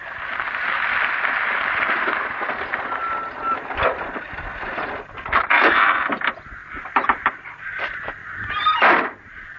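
Series Land Rover running as it pulls up and stops, followed by a run of sharp clicks and knocks as the driver climbs out, the loudest knock near the end.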